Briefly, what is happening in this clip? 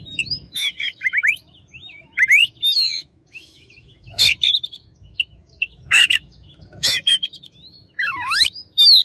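Oriental magpie-robin (kacer) singing loudly: a run of short, varied phrases of whistles, chirps and harsh notes, one after another with brief pauses, some phrases sliding down in pitch.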